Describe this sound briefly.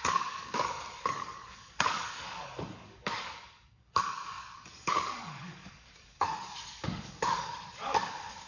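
Pickleball rally: paddles striking a hard plastic ball in a quick run of sharp, hollow pops, each ringing briefly in the hall.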